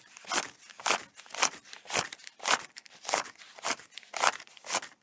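Persian cat chewing a rat, with a sharp bite about twice a second; the chewing stops suddenly near the end.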